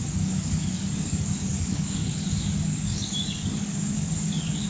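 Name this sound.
field ambience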